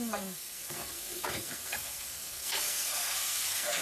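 Beef burger patties sizzling on a hot flat-top griddle. The sizzle gets louder about two and a half seconds in, as a fresh ball of minced beef is pressed flat onto the plate with a burger press.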